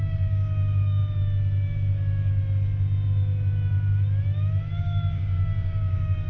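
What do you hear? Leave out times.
Fire engine's siren over the heavy low drone of the engine and road, heard from inside the cab: a long falling tone.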